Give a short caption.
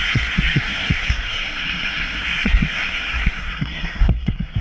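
Snowboard sliding and carving down packed snow, its base and edges hissing and scraping, with wind buffeting the action camera's microphone as a constant rumble.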